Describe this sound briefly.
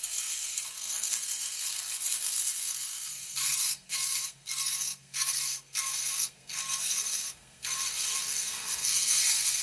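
A turning gouge cutting a spinning ebony blank on a wood lathe: a loud, steady hiss of the cut over the low hum of the lathe.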